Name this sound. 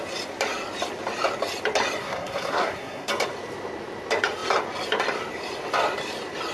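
stirring pot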